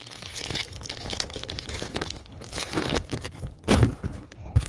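Wrapper of a Garbage Pail Kids trading card pack crinkling and tearing as it is pulled open by hand, with a couple of louder crackles near the end.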